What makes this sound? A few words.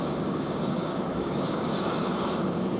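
gas burner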